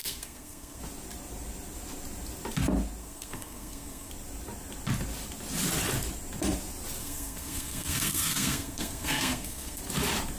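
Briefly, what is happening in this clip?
A run of sharp clicks and knocks from handling an MP3/Bluetooth player module: a USB pen drive pushed into its socket and its push-buttons pressed, over a faint steady hiss.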